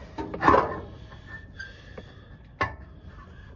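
Metal exhaust parts clanking and scraping as the Prius exhaust gas heat exchanger is held up and worked onto its hanger hooks. One louder clank comes about half a second in, then a sharp click a couple of seconds later.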